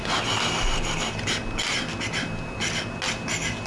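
Tarot cards being shuffled and handled: a continuous papery rubbing with a few louder strokes scattered through it.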